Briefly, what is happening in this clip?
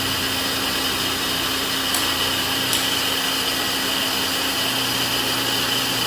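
Bench drill presses running with a steady whine while a twist drill is fed into a metal air motor housing.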